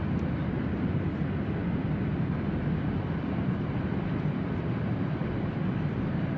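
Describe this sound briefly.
Steady cabin noise of an airliner at cruise: an even, low rush of airflow and jet engines, with a faint steady whine above it.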